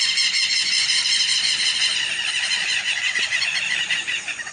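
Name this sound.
bird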